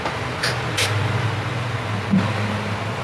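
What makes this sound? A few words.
DVD tray mechanism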